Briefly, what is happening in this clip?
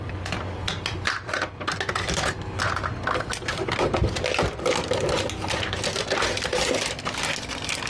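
Green masking tape being peeled off a freshly Cerakoted two-stroke engine case and crumpled in the hand.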